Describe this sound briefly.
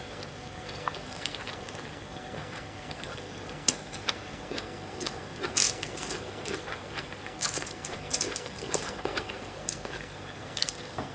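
Close-miked chewing and mouth sounds of a person eating jollof rice by hand, with irregular wet clicks and small crunches.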